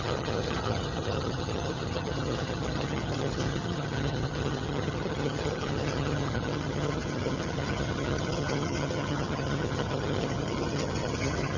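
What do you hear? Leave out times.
Mahindra 475 DI tractor's diesel engine running steadily under load, mixed with the steady rattle of a front-mounted reaper binder cutting wheat and tying it into bundles.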